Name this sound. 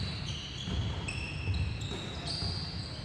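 basketball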